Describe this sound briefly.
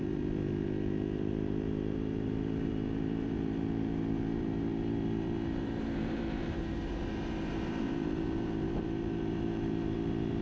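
Barton Volcano 50cc moped engine under way, geared with a 15-tooth front sprocket instead of the stock 12-tooth.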